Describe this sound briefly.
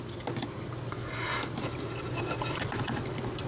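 Screwdriver prying at the plastic clips of a Dyson vacuum battery pack: scattered light clicks.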